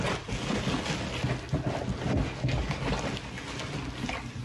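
Foil-lined bubble-wrap packing liner and plastic wrap crinkling and rustling as they are handled, with a run of irregular crackles.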